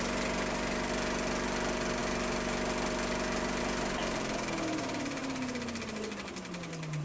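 A small motor-driven machine running with a fast, even clatter and a steady hum; about halfway through there is a click and it winds down, its pitch falling steadily.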